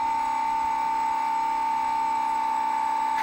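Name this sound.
model plane motor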